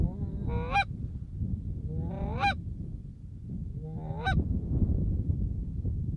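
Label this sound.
geese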